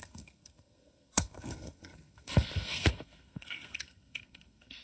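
Handling noises: a sharp click about a second in, then a short rustle with a few knocks around two and a half seconds in, and faint scattered clicks after that.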